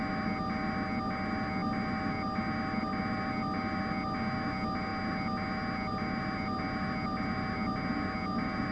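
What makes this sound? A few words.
feed noise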